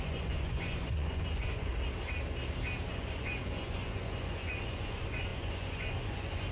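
Distant thunder rumbles low and swells about a second in, then carries on as a steady rumble. Over it an animal gives short high chirps, repeating about every half second.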